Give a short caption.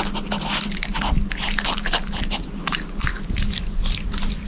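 A chihuahua chewing and crunching on a piece of chicken, a run of irregular wet crackles and bites, over a steady low hum.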